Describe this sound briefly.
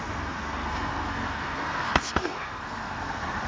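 Bare fists striking a hanging speed ball.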